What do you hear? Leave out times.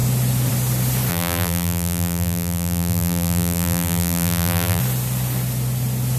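Compressed air hissing from a paint spray gun over a steady machine hum.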